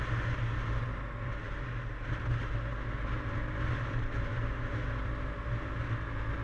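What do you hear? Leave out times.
Yamaha DT175's two-stroke single-cylinder engine running while the bike is ridden.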